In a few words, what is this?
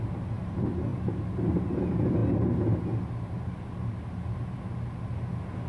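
fireworks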